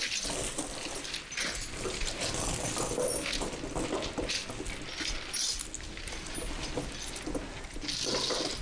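Steel snow-chain links (Master Power 9060) clinking and jangling in irregular handfuls as the chain is unhooked and shifted around a motorhome tyre.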